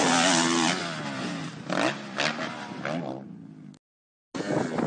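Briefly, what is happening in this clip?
Motocross bike engines revving as riders take big jumps, in several short clips cut together.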